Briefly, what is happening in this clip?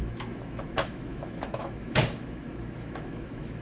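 Fluffy slime poked and pressed by fingers on a tabletop, giving scattered soft pops and clicks.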